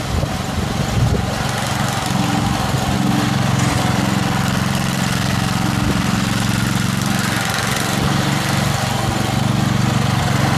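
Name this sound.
lawn mower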